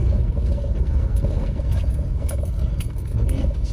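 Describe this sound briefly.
Car heard from inside the cabin while driving up a rough, patched road: a heavy low rumble of engine and tyres, a steady hum and scattered light clicks and rattles.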